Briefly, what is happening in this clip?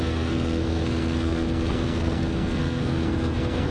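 Motorboat engine running steadily at cruising speed: an even drone with a few held tones, over a steady rush of wind and water.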